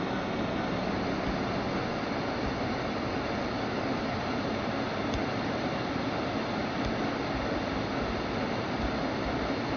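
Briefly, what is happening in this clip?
211 series electric train passing a level crossing.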